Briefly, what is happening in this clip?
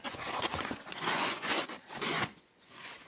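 Cardboard box being opened by hand.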